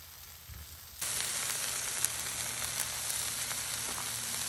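Food sizzling on a hot flat-top griddle: baguette toasts topped with steak, tomatoes and melting cheese frying, a steady hiss with small crackles. It starts abruptly about a second in, after a quieter moment.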